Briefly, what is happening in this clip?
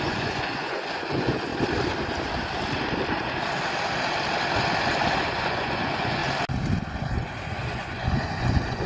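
Farm tractor engine running steadily under load as it pulls a seven-row sugar beet hoe through the crop rows, with wind buffeting the microphone.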